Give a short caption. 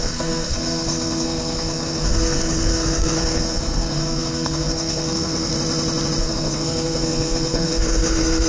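Snowmobile engine idling with a steady hum over a constant high hiss.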